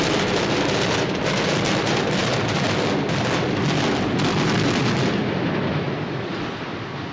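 Explosive demolition of a long concrete apartment block: a rapid string of charges cracking in sequence, merging with the rumble of the building coming down. The cracking stops about five seconds in, leaving the rumble fading away.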